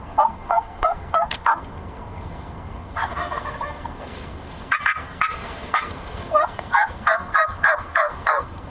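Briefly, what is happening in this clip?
Wild turkeys calling.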